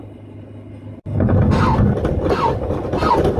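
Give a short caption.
Large-scale Bachmann model train rolling along plastic track, its wheels and motor making a steady clattering run with fine clicking, heard close up from a camera riding on one of the cars.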